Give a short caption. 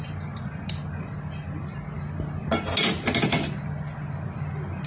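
Kitchen clatter of a wok and utensils.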